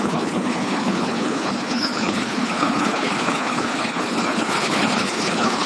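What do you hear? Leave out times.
Highway traffic noise from passing vehicles.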